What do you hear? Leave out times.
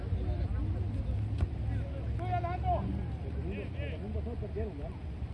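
Distant shouts of players on a soccer field over a steady low rumble of wind on the microphone.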